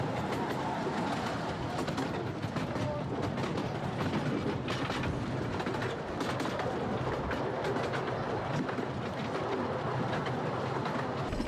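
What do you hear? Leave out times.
15-inch gauge miniature steam train hauled by a model SR&RL 2-6-2 locomotive running along the track, with a steady rumble and the clickety-clack of wheels over the rails.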